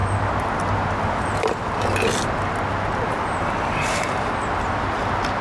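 A loose flat stone knocking and scraping against the stones of a dry-laid or mortared stone wall as it is worked out by hand. There is one sharp knock about one and a half seconds in, then a couple of fainter scrapes, over steady background noise.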